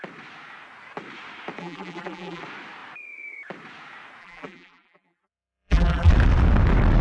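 Fireworks: a short whistle, then crackling bursts with sharp pops, and a second whistle and crackling burst that fades out. Then, about six seconds in, a very loud explosion with a deep rumble, the loudest sound here.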